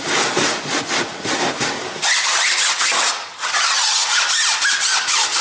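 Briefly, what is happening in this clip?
Stiff bristle wheel brush scrubbing a soapy tyre sidewall and wheel arch in quick, uneven rubbing strokes.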